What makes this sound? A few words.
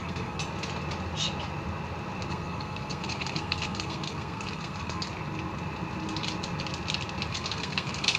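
simmering curry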